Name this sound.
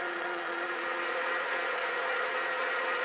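lathe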